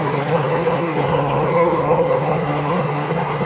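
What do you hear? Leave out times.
Cabin sound of an articulated city bus driving along: a steady engine drone under a higher whine that drifts slowly up and down in pitch with road speed, over road noise.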